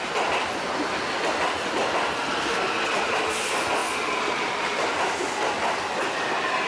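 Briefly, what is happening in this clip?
Kintetsu commuter electric train running past at close range, its wheels clattering over rail joints and points, with a faint high whine over the noise.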